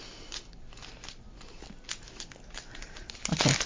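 Small plastic bags of diamond-painting drills crinkling and rustling in irregular little crackles as they are slid across a tabletop.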